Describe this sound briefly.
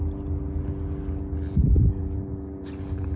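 Steady low hum and rumble.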